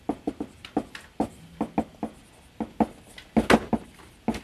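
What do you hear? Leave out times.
Dry-erase marker writing on a whiteboard.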